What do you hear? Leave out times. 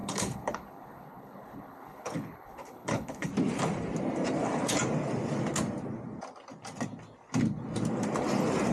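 Wooden truck-bed slide-out platforms being pulled out and pushed back in.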